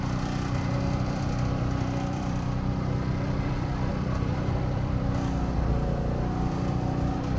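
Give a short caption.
Steady running of a small engine-driven sugarcane juice press as the stalks are fed through its rollers.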